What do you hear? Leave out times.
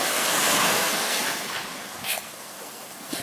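Small ocean wave breaking and washing up onto a sandy beach.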